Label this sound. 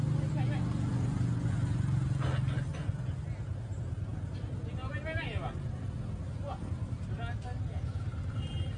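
vehicle engine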